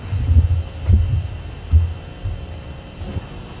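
A few dull low thuds, irregularly spaced and loudest under a second in, over a steady low hum.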